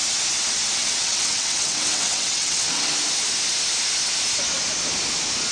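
Oxy-fuel cutting torch on a continuous billet caster, hissing loudly and steadily as it cuts through a red-hot steel billet strand.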